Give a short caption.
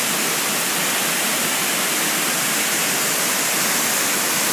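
A tall waterfall pouring down a rock face onto rocks and into a pool: a steady, even rush of falling water.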